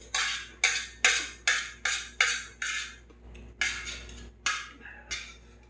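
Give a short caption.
Metal chopsticks clicking and scraping on a metal pot lid used as a plate.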